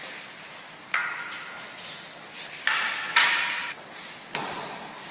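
Wooden practice swords (bokken) clacking together in paired sword drills: four sharp knocks, one about a second in, two close together around three seconds in, and one more past four and a half seconds, each with a brief ringing tail.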